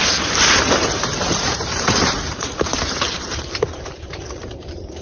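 Dry fallen leaves rustling under hands and movement, with a few sharp clicks, growing quieter toward the end.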